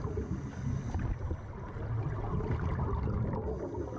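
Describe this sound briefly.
Scuba diving underwater: regulator breathing and exhaled bubbles rising, heard muffled as a low, uneven rumbling gurgle that swells and eases.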